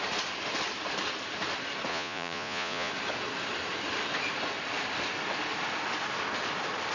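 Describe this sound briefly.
Gravel-laden freight train of open-top gondola wagons rolling past close by: steady heavy rumble and clatter of wheels over the rail joints.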